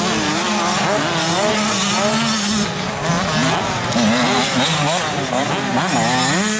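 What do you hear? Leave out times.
Several 85cc two-stroke motocross bikes revving hard, their engine pitches rising and falling over one another with throttle and gear changes.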